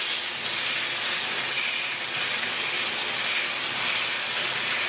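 Skin-on chicken pieces sizzling steadily in a dry frying pan, frying in the fat rendered from their own skin.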